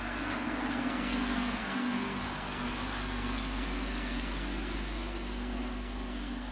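A vehicle running close by: a steady low hum under a wash of noise, swelling about half a second in and then holding.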